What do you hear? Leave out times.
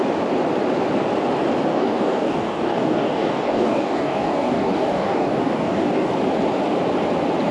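Fast-flowing river water rushing steadily over rocks, a constant even roar.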